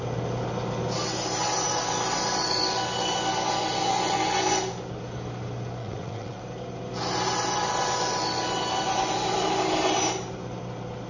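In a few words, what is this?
bandsaw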